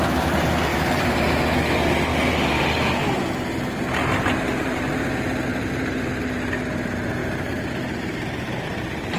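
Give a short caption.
Belarus 510 tractor's diesel engine running steadily under load, pulling a heavily loaded sugarcane trolley.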